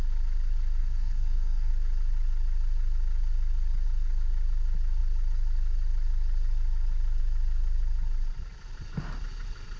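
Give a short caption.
Safari vehicle's engine running at low speed.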